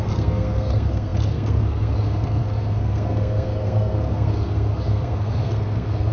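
Steady low rumble of outdoor background noise, with faint clicks of a plastic fork against a food bowl.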